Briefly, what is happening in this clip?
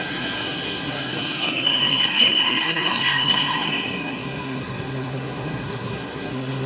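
São Paulo Metro Frota P train pulling into the station and braking to a stop.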